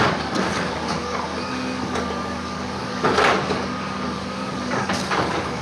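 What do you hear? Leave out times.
Volvo EC210 excavator's diesel engine running steadily while the steel bucket scrapes through and dumps rocky soil.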